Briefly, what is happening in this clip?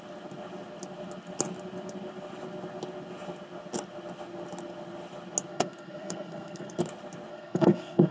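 Small screwdriver clicking and scraping on tiny No. 2 screws and the brass cylinder head of a model steam engine as the screws are tightened.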